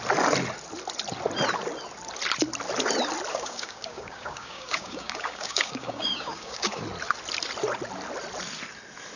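Sea kayak paddle strokes splashing and fast tidal water rushing along the hull, in uneven surges about once a second. A few short, high seabird calls sound above the water.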